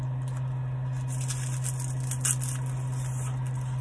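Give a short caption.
Chewing and crunching of a wafer ice-cream cone.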